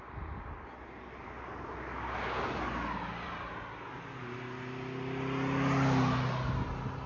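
Honda Civic Type S FN1 with the 1.8 litre four-cylinder engine and an exhaust that has had its centre silencer removed, driving past close by. Its engine note swells to its loudest about six seconds in and fades as it goes by. Another car passes a few seconds earlier.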